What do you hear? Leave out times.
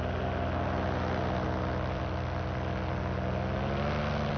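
Paramotor engine and propeller running loud and steady in flight. The pitch sinks and comes back up several times as the throttle is eased off and reopened.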